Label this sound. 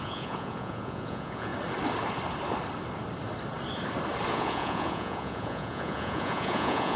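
water waves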